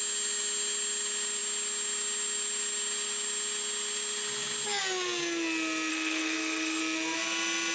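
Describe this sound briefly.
An old, worn Dremel-clone rotary tool, with heavy runout, whines at a steady high pitch as the spindle of a DIY CNC router while it engraves into a plastic sheet.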